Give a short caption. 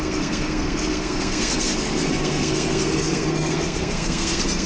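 Ikarus E94.53 bus heard from inside the passenger cabin while driving: steady engine and road rumble with a low whine that slowly rises and falls in pitch as the bus speeds up and slows, and a few brief knocks and rattles.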